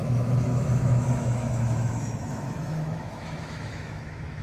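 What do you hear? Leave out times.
Aircraft engine running with a steady drone whose low tones slide slightly lower in pitch.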